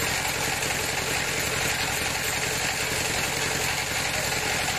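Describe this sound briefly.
Band sawmill running steadily, its blade ripping lengthwise through a large timber slab; an unbroken mechanical drone with the hiss of the cut on top.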